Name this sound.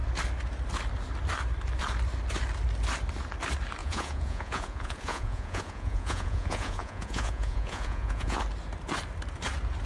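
footsteps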